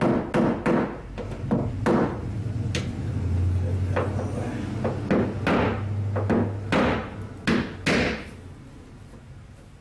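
A small hammer tapping a paintless-dent-repair tap-down punch against a car's fender, knocking down a high spot in the sheet metal. A quick run of about six sharp taps, a pause of a few seconds, then about seven more.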